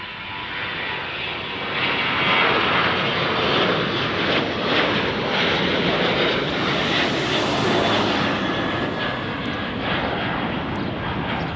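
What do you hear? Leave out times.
Jet engines of a Southwest Airlines Boeing 737 (CFM56-7B turbofans) at takeoff power during the takeoff roll and climb-out.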